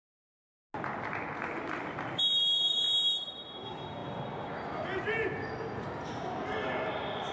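Players' voices and calls echoing in a large indoor sports hall, starting about a second in. A loud, high, steady signal tone sounds for about a second, and a rising shouted call follows a couple of seconds later.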